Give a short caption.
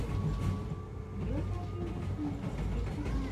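Hiroshima Electric Railway 3900-series tram, refitted with a Toyo Denki hybrid SiC VVVF inverter drive, running, heard from inside the car. Wheels rumble on the rails with a few sharp knocks, under a thin whine that slowly rises in pitch.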